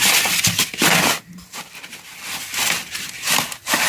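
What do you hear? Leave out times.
A stack of comic books being handled and shuffled through, paper covers and a plastic bag rustling and crinkling in irregular bursts.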